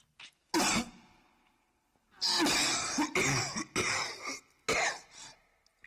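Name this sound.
cough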